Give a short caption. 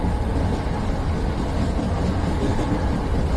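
Hankyu electric train heard from inside, just behind the driver's cab, pulling away from a station.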